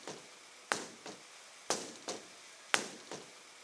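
Hammer striking hard mortar about once a second, each sharp strike followed by a lighter tap and a short ring, chipping away at the lime-mortar backing of a mosaic section.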